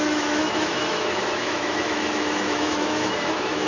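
MendelMax 3D printer's stepper motors whining as the print head moves across the print, a steady tone that breaks and shifts slightly in pitch from one move to the next.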